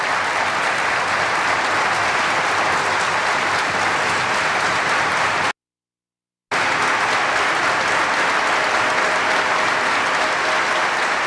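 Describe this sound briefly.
Audience applauding steadily.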